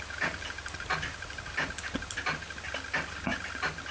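Märklin toy donkey engine ticking over slowly: faint, sharp clicks at an even pace of about one and a half a second. Its piston and cylinder are, in the owner's view, worn past repair, with most of the steam escaping past the piston.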